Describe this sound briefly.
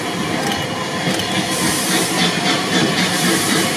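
Steam locomotive hissing steam.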